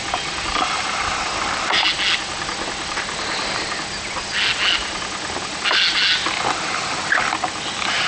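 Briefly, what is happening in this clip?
Footsteps on a gravel and dirt lot.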